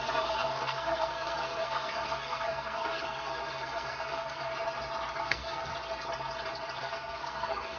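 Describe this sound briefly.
Soapy dishwater draining out of a stainless steel kitchen sink, a steady rush of water swirling down the open drain with a held tone running through it.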